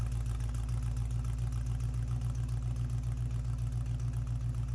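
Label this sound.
car engine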